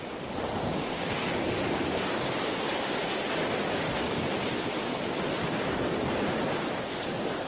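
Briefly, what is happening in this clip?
Sea waves washing and breaking, with wind buffeting the microphone.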